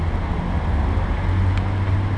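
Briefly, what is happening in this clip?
Steady low rumble of wheels rolling over a tarmac path, mixed with wind buffeting the camera's microphone.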